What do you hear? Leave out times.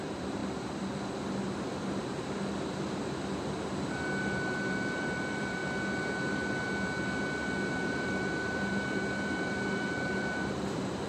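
W7 series Shinkansen train standing at the platform with its doors closed.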